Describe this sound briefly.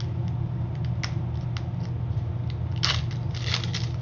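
Foil Pokémon booster pack wrapper crinkling and tearing open in a run of short crackles.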